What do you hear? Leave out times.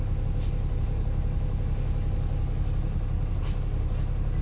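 Dennis Enviro400 double-decker bus engine running, its drone changing in pitch and strength as the bus drives.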